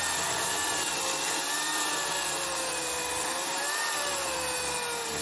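Parkside PKS 2200 A1 corded electric chainsaw cutting down through a log, its motor running steadily under load with a pitch that wavers as the chain bites into the wood.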